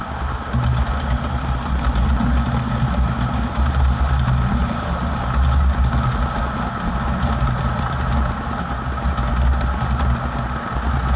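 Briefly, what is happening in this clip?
O-gauge model of the Milwaukee Road Hiawatha passenger train running past close by on three-rail track: a low, uneven rumble of wheels and motor with some rattling.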